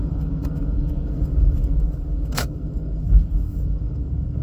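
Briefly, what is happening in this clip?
Steady engine hum and road rumble inside the cabin of a car being driven at low speed.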